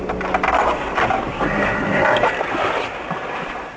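Low, steady hum of a stationary car's idling engine heard inside the cabin through a dashcam, with a sharp click about a second in and a few fainter ticks.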